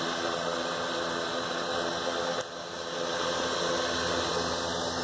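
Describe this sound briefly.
Blade Chroma quadcopter's four electric motors and propellers idling on the ground, a steady whine of several held tones. The battery is nearly drained, too low for the drone to lift off.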